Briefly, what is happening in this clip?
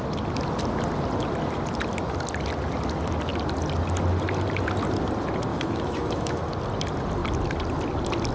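Water trickling steadily in a bird bath.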